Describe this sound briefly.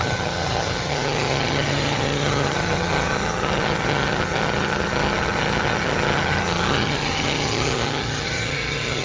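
Predator 4375 portable gasoline generator running steadily under load.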